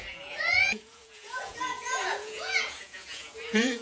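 Children's high-pitched voices chattering and exclaiming in short bursts with brief pauses, with a loud outburst shortly before the end.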